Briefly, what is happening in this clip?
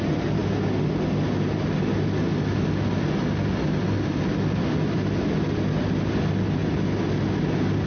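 The four Wright R-1820 Cyclone radial engines and propellers of a B-17G bomber running steadily on landing approach, heard from inside the cockpit.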